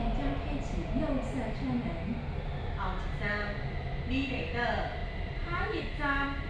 高雄市前金區, Taiwan - Orange Line (KMRT)
Kaohsiung Mass Rapid Transit, from Yanchengpu station to Formosa Boulevard station